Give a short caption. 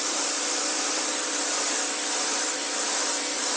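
An 1800 W electric pressure washer running without a break: a steady motor-and-pump hum under the loud hiss of the high-pressure water jet spraying a concrete slab.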